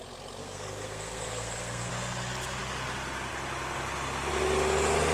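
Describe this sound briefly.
Semi-trailer truck driving past.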